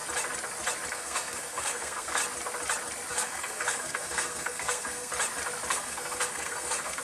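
Quarter-scale single-cylinder ploughing engine running on compressed air: a steady hiss with an even rhythm of light clicks and knocks from the engine and its winding-drum gearing, over a faint steady hum.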